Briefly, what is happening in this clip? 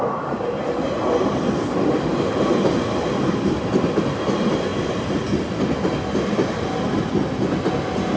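A London Overground Class 378 electric multiple unit passing at speed over the level crossing, its wheels clattering rapidly over the rail joints.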